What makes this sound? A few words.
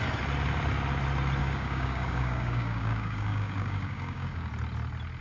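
tractor engine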